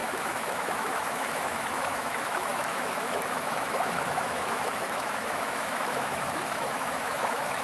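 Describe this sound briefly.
A river flowing: a steady, unbroken rush of water.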